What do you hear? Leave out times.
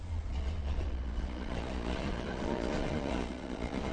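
MBTA commuter train led by an MPI HSP46 diesel locomotive passing over a road grade crossing. The locomotive's horn sounds four blasts.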